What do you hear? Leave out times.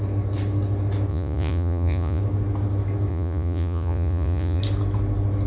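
A person chewing a mouthful of durian salad, with small faint clicks of a spoon in the bowl, over a steady low electrical hum.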